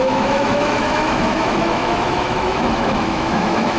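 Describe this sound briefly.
Stockholm metro train pulling out of an underground station.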